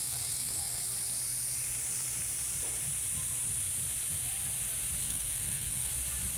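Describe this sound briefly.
Pork cuts (jowl, neck-shoulder and skirt meat) frying on a hot tabletop griddle over a gas burner, with a loud, steady sizzle of rendering fat.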